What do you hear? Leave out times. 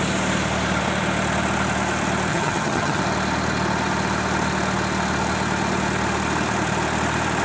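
Fordson Super Major tractor's diesel engine idling steadily.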